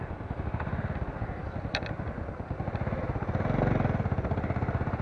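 A motorcycle engine running at low revs with a rapid, even putter, rising briefly about three and a half seconds in.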